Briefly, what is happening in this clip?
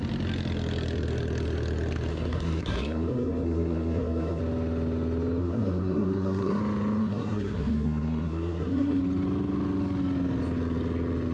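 Side-by-side off-road vehicle's engine running continuously while driving, its pitch rising and falling as the throttle is worked. The pitch drops sharply and climbs back a few times.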